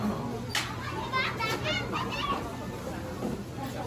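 A young child whining in a high, wavering voice, with a single sharp click under a second in and a steady low hum underneath.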